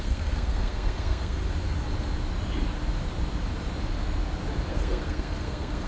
cologne, ebertplatz, ubahnstsation, fahrt zum hbf - koeln, nord, ebertplatz, ubahnstation, abends
soundmap: köln/ nrw
gang von eingang platz über rolltreppe zu bahngleis der u-bahnstation - bis einfahrt bahn, abends
project: social ambiences/ listen to the people - in & outdoor nearfield recordings